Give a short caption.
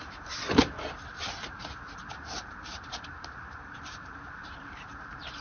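Paper pages of a spiral-bound desk calendar being flipped over one after another: soft rustles and flicks, with a few sharper page flips.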